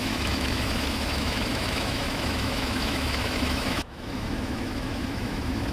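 Chicken pieces sizzling and bubbling in butter and sauce in a karahi on the stove: a steady frying hiss with a low hum under it. It cuts out for an instant about three and a half seconds in.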